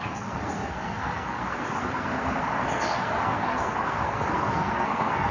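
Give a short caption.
Outdoor background: a steady hiss that grows slightly louder, with a few faint, brief high bird chirps.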